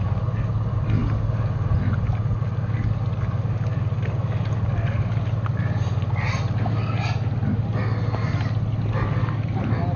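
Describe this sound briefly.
Domestic pigs grunting and feeding, over a steady low hum.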